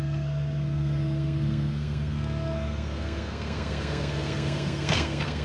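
Diesel engine of a Cat mini excavator running steadily as it digs and swings a bucket of dirt, the engine note shifting slightly as the hydraulics take load. A single sharp knock about four and a half seconds in.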